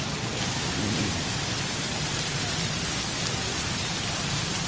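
Water pouring down an artificial rock waterfall into its pool: a steady, even splashing rush.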